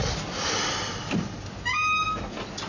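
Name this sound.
dog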